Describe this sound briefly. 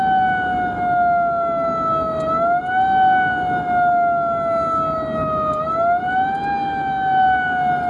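Emergency vehicle siren on a slow, irregular wail.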